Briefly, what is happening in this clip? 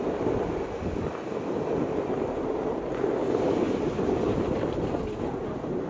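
Jeep Wrangler driving in four-wheel drive over a snowy trail.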